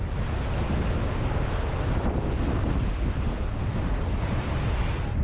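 Whitewater rushing and breaking around a packraft running Class II–III rapids, with wind buffeting the microphone throughout.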